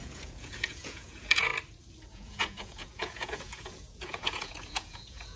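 A cut plastic bottle, wire and tube being handled and fitted together: scattered clicks and crackles of thin plastic, the loudest a sharp clack a little under one and a half seconds in.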